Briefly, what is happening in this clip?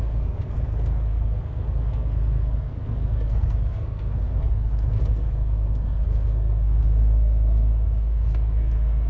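Inside the cab of a moving MAN TGX 470 truck: its 12.4-litre inline-six diesel and the road noise make a steady, deep rumble that dips briefly a few times, with faint light clicks here and there.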